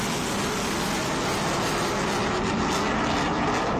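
Military aircraft flying overhead: a loud, steady engine roar that cuts off suddenly at the very end.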